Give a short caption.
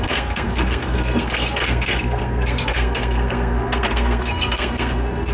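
Coins in a coin pusher arcade machine: quarters clinking and dropping against the metal playfield and the coin pile in scattered bursts.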